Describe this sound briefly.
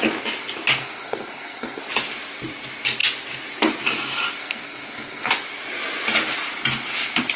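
Scattered light clicks and taps of hands handling and prying at a laptop's plastic bottom cover on a desk.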